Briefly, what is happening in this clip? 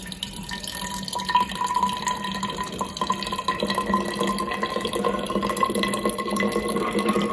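A saucepan of water and coffee grounds heating on a gas burner with a faint hiss that grows as it nears the boil.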